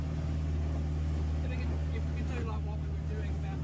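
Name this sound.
boat engine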